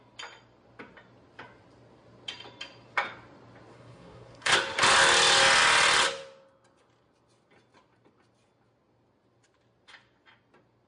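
A DeWalt cordless impact hammering for just under two seconds, about four and a half seconds in, as it runs down a 15/16 pillow block bolt. Light metal clicks and clinks come before and after it.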